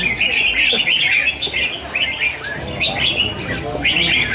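Several caged red-whiskered bulbuls singing together: short, bright, warbling phrases that overlap almost without a break, with a brief lull about two seconds in.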